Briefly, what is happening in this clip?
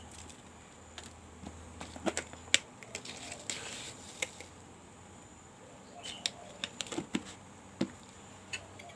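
Irregular clinks and knocks of a metal spoon against an aluminium cooking pot as vegetables are stirred.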